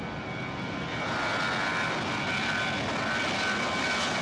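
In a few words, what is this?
jet airliner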